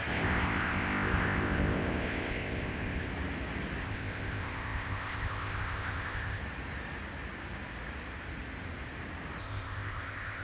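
Steady low rumble and hiss of outdoor noise, cutting in suddenly just after the start and running on evenly.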